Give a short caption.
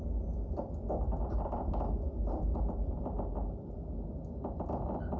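Experimental noise performance.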